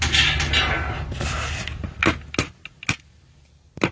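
Whirlpool top-load washer clicking as its cycle starts, just ahead of the water fill. A faint low hum comes first, then about halfway through four short, sharp clicks about a quarter second apart.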